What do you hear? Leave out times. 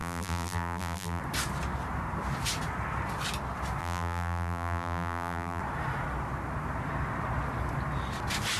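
Light, scattered clicks and taps from handling a plastic pocket pH meter and plastic cups of water, over a low steady room hiss.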